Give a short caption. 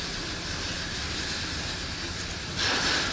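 Ineos Grenadier 4x4 engine running steadily as it drives off-road over gravel and through a muddy puddle.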